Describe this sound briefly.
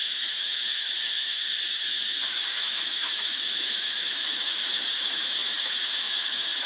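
Very noisy chorus of cicadas: a continuous high, shrill drone that holds steady without a break.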